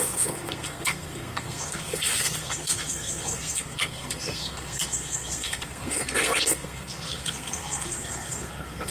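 Mouth sounds of two people eating santol fruit: wet sucking and slurping of the pulp, with scattered sharp smacks and clicks.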